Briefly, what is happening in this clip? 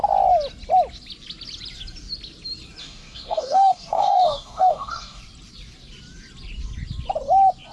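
Spotted dove cooing in short phrases of three or four low coos.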